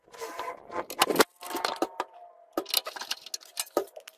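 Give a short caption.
Hands handling parts inside a steel computer case: irregular clicks, taps and knocks of metal and plastic.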